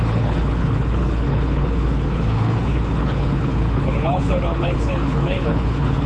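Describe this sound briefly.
Belarus 825 tractor's non-turbo diesel engine running steadily as the tractor drives, heard from inside the cab.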